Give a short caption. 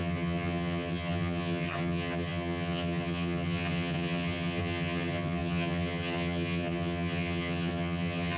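Water running from a kitchen tap into a metal sink while something is washed by hand.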